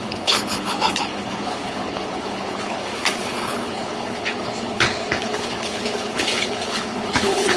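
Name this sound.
knocks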